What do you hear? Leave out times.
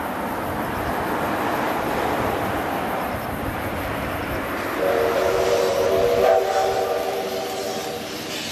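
C57 steam locomotive working hard as it approaches, its exhaust a steady rush that swells and eases.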